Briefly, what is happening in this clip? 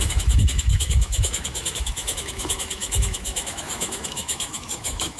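Small live steam garden-railway locomotive with an oscillating cylinder, running along the track with a faint hiss of steam and a rapid, light chuffing exhaust. Irregular low rumbles sound underneath.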